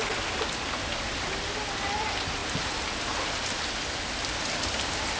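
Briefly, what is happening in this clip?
Rain falling steadily during a thunderstorm, with a child crying in the background in two short wavering stretches.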